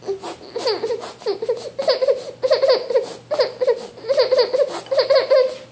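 Baby whining and whimpering in a rapid run of short, high, wavering cries, about three a second, fussing at the taste of a spoonful of food she dislikes.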